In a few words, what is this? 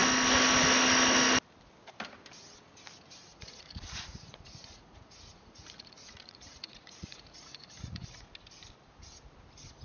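pressure washer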